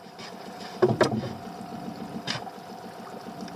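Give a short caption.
Small boat's outboard motor idling steadily.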